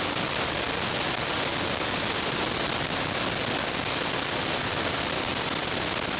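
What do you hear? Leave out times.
Niagara Falls pouring past a tunnel portal: a loud, steady rush of falling water, heard from inside the rock tunnel behind the falls.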